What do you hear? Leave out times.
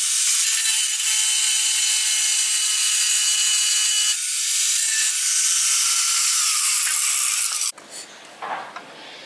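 Bauer angle grinder running with its disc against the steel of a car's radiator support, grinding off the tack welds: a loud, harsh high-pitched grinding whose pitch wavers as the disc bites.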